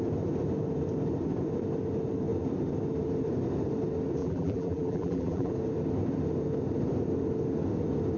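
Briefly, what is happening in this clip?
Jet airliner cabin noise in cruise flight: a loud, steady rushing roar with a steady hum riding over it.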